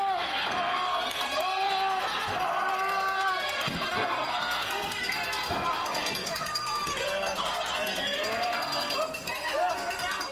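Crowd of spectators shouting and cheering, many voices overlapping, with a thump about three and a half seconds in and another about five and a half seconds in.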